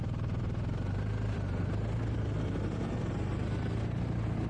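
Motorcycle engine running at a steady pitch, its low hum over a steady haze of road noise.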